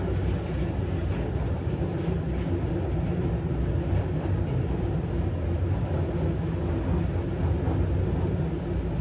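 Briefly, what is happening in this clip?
Keihan Katano Line train heard from inside the passenger car while running: a steady rumble of wheels on rail with a faint steady hum under it, and one short sharp click late on.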